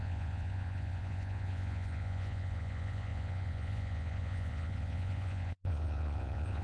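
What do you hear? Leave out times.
Kubota compact tractor's diesel engine running steadily under load while pulling a plough, with a Caterpillar D2 crawler running further off.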